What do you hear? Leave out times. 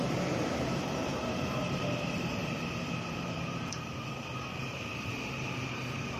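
EMU800 electric multiple unit pulling into a station and slowing to a stop, its motors whining in several tones that fall steadily in pitch as it decelerates, over the rumble of the wheels.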